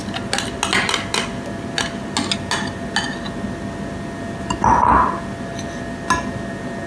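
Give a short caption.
A metal spoon clinking and scraping against ceramic bowls in scattered sharp clicks.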